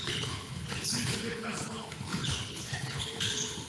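A handball thudding several times as it is passed, caught and bounced on a sports-hall court during a running drill, with players' footsteps and low voices in the background.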